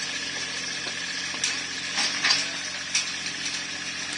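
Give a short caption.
Mini excavator's diesel engine running, its pitch rising and falling as the hydraulics take load, with a few sharp knocks now and then.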